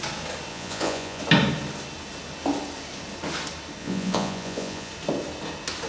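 A series of irregular knocks and clicks, about ten in all, the loudest about a second in.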